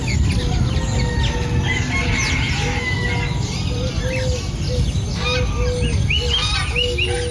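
Several birds calling together: a steady run of short low notes, about two or three a second, with higher chirps and whistles over them.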